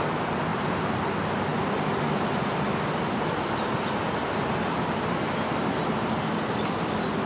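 Steady outdoor city ambience: an even, constant hiss of distant traffic.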